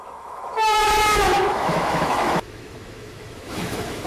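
A train horn blares for about a second, dropping slightly in pitch, as a train passes close by. The rush of the passing train follows, then steady rail clatter.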